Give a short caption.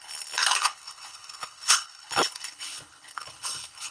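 Smith & Wesson Bodyguard 38 revolver handled in a molded Kydex holster: two short plastic scrapes.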